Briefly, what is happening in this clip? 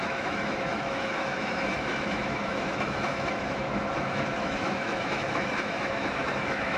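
Southern Pacific EMD GP9 diesel locomotives running steadily at moderate speed, their engines' hum mixed with wheel and rail noise, heard from a car pacing alongside. Through it comes the rhythmic thump-thump-thump of a flat spot on one locomotive wheel, the fault that holds the train to about 25 mph.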